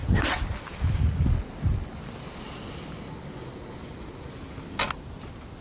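A fishing rod swishing through a long-distance cast about half a second in, then a faint high hiss of line running off the reel as the lead flies out, fading over the next few seconds. A short sharp click comes about five seconds in.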